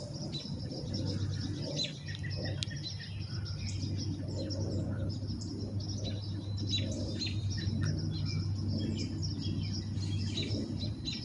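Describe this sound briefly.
Songbirds chirping and calling, many short chirps overlapping throughout, over a steady low hum in the background.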